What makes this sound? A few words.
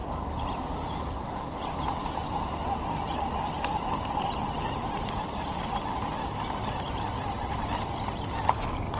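ambience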